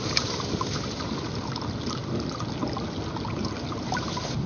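Water trickling and dribbling in a shallow muddy pool, with small drips throughout and a brief splashing rush about four seconds in as a bowl is dipped in to scoop water.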